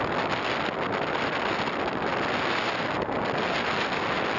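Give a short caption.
Steady loud rush of airflow over an onboard GoPro on an X8 flying-wing model aircraft in cruising flight, mixed with the drone of its motor and propeller.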